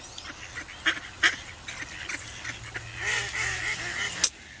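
Ducks quacking: a few short quacks, then a quick run of quacks from about three seconds in that cuts off suddenly at about four and a half seconds.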